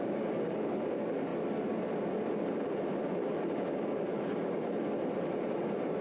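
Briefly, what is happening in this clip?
Blacksmith's forge running with a loud, steady rush while the workpiece heats, with a few sharp metal clinks of tongs or tools against the forge.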